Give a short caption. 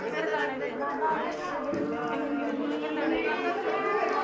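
A group of people chatting, many voices talking over one another.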